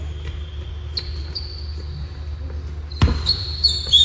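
Basketball bouncing on a gym floor, with a loud thud just after three seconds. High squeaks near the end fit sneakers on the court.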